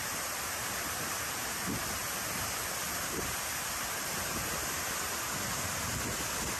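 Water sheeting down the tall grooved walls of the Hines Waterwall fountain: a steady, even rush of falling water.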